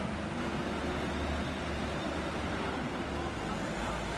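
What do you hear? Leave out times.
Farm tractors' diesel engines and car traffic passing along a street: a steady low rumble.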